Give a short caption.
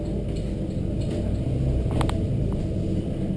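Volvo B7RLE single-deck bus's six-cylinder diesel engine and drivetrain pulling away from a stop, the low rumble building steadily as the bus gathers speed.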